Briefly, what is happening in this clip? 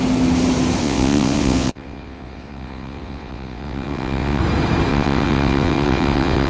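Siemens S200 light-rail car in motion, heard from inside: running noise with an on-and-off hum and a high electric whine falling in pitch as it slows. After an abrupt cut.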